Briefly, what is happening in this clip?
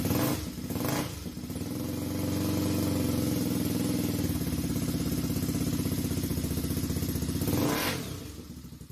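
All-terrain three-wheeler engine revving hard under load.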